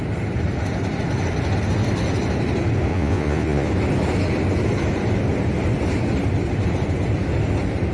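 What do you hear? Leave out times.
Chicago 'L' rapid-transit trains pulling into elevated stations: the steady rumble of steel wheels on the rails grows as the first train approaches.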